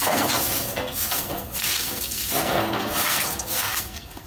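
Water thrown from a plastic dipper splashing onto a concrete pig-pen floor, several splashes in a row.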